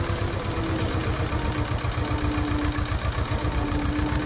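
Ursus C-330 tractor's two-cylinder diesel engine running steadily, with a fast, even low throb from its firing beat.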